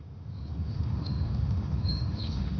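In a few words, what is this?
footsteps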